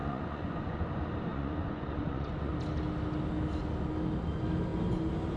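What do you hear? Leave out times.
W-class tram running along street track, wheels rumbling and clicking on the rails.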